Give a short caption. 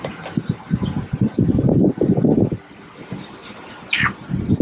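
Wind buffeting a phone's microphone outdoors.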